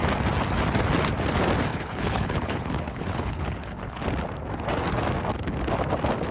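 Wind buffeting the microphone: a loud, gusty rumble that rises and falls unevenly.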